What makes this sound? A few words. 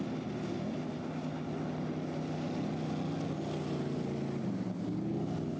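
speedboat engine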